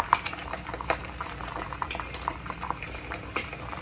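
Two eggs frying in hot olive oil in a small nonstick skillet: a steady sizzle with irregular crackles and pops.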